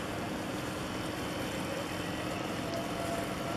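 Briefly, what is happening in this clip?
Large container ship passing close by, its engines and machinery giving a steady low drone with a constant hum over it.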